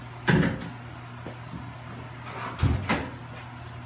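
1971 El Camino's steel tailgate being unlatched and lowered, giving a metal clunk about half a second in and a double clunk near three seconds.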